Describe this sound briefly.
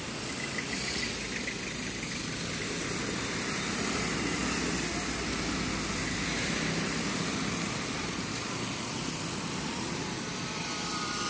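Road traffic passing close by: a van, cars and motorcycles, engines running and tyres on the road, swelling and easing as the vehicles go past.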